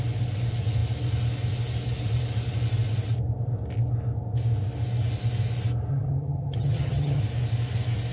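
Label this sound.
airbrush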